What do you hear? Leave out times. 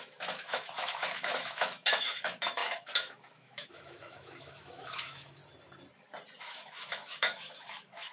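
A spoon stirring and scraping thick masala gravy in a metal pot.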